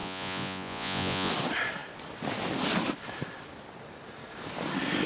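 Wind buffeting a handheld camera's microphone: a rushing noise that swells and fades in gusts about four times.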